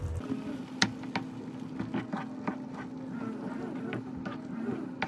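A spoon clicking and scraping against a frying pan as a thick tomato and chickpea-flour mixture is stirred, in quiet irregular taps. A faint steady hum sits underneath.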